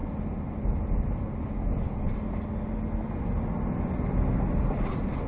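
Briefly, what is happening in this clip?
Steady low rumble of a vehicle driving, heard from inside the cab: engine hum and road noise.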